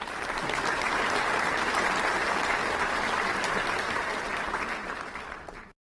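Applause from an audience, a dense patter of many hands clapping that swells in over the first second and cuts off suddenly near the end.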